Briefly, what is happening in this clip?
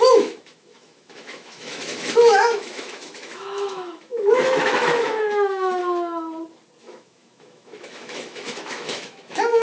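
Wrapping paper crinkling and tearing as a present is unwrapped by hand, in short crackles and rustles. Over it come several drawn-out voice sounds that fall in pitch, like long 'ooh's.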